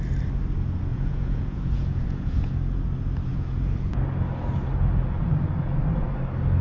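A steady low mechanical hum, with a single light knock about three and a half seconds in.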